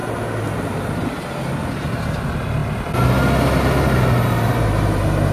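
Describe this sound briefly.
Farm tractor's diesel engine working a front-end loader, revving up and down as the bucket digs into and lifts gravel.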